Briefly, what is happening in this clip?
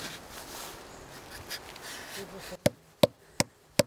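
Large knife chopping into red cedar bark at the base of the tree to cut the bark strip.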